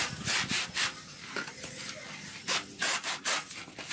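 Wooden-framed hand saw cutting through a dry whole coconut in its thick fibrous husk, in rasping back-and-forth strokes about two or three a second, with a pause of a second or so in the middle.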